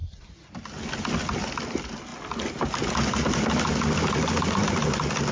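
Gardena manual leaf collector pushed over grass, its wheel-driven brush roller clattering with many quick clicks as it sweeps leaves into the basket. It starts about a second in and gets louder.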